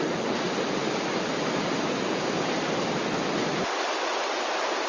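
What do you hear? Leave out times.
Steady rush of whitewater from a standing river wave breaking over a drop.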